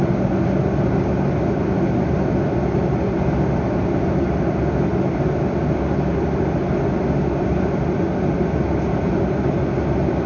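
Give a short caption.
Steady cabin drone of a McDonnell Douglas MD-88 in flight, heard inside the cabin: its tail-mounted Pratt & Whitney JT8D engines humming low under a constant rush of airflow.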